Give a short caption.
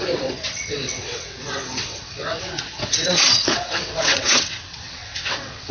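Indistinct voices talking, broken by several sharp clicks or knocks.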